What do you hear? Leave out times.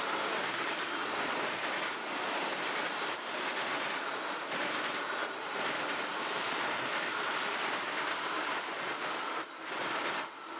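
Freight train of tank cars rolling past at speed: a steady, loud rush of steel wheels on rail.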